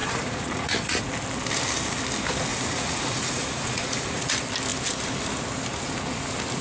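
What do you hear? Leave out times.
Instant noodle broth boiling hard in a small metal pot over a gas burner, a steady bubbling hiss. There are a few sharp clinks of metal tongs against the pot as the noodles are lifted and stirred.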